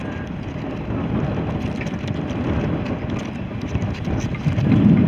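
Wind buffeting the microphone: a low, even rush with no engine note, growing louder near the end.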